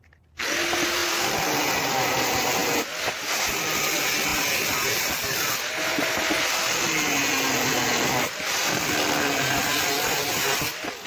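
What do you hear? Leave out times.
Corded Craftsman power tool cutting through steel angle iron in two long passes.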